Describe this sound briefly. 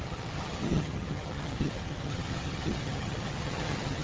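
Wind buffeting the microphone in gusts, over the steady wash of surf breaking on lava rocks.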